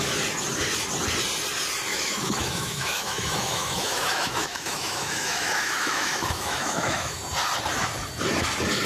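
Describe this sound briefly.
Car wash vacuum hose sucking air over a car's floor carpet: a loud, steady rushing hiss that dips briefly a few times, with scattered small clicks.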